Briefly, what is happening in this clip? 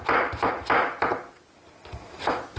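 Chef's knife chopping a white onion on a wooden cutting board.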